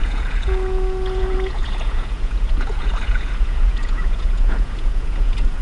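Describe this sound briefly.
Water sloshing and paddling sounds around a kayak over a steady low rumble.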